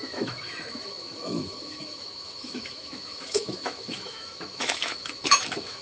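A steady high-pitched insect trill, typical of night crickets, with light rustling, and a few sharp clinks and knocks from bowls of food being handled, the first about three seconds in and a cluster of them over the next two seconds.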